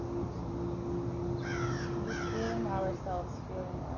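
Two short, harsh bird calls, slightly falling in pitch, near the middle, typical of a crow cawing. Faint voices sound in the background, and a steady low hum stops about three seconds in.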